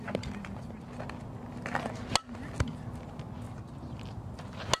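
Fastpitch softball bat hitting tossed softballs: two sharp cracks with a short ring, about two and a half seconds apart, one halfway through and one near the end, with a softer knock shortly after the first.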